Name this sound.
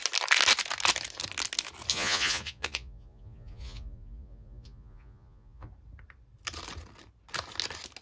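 plastic wrapper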